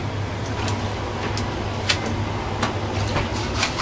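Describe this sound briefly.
Kitchen work at a soba counter: scattered light clinks and knocks as a wire noodle strainer, chopsticks and a ceramic bowl are handled, over a steady low hum of kitchen equipment.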